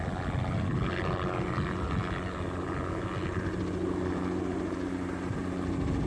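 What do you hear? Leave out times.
Bell 206B-3 JetRanger III crop-spraying helicopter, a single-turbine machine, making a low pass.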